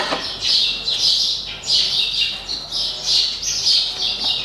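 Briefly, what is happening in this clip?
Small birds chirping rapidly and continuously.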